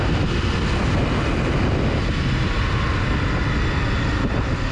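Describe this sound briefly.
Motorcycle riding along a street: engine and road noise under wind rushing over the microphone, steady throughout.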